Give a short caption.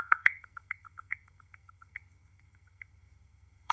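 ChatGPT smartphone app's chirping sound cue while it searches the internet: a quick cluster of short bright bleeps that trails off into sparser, fainter ones.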